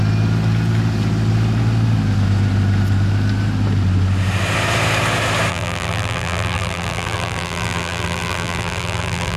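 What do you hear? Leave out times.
John Deere 8200T tracked tractor's 8.1-litre inline six-cylinder diesel working hard, pulling a plough through deep mud.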